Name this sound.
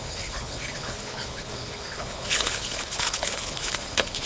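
wheel hub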